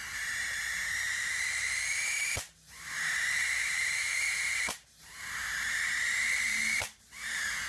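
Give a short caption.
High-voltage arcs drawn from a CRT monitor's flyback transformer.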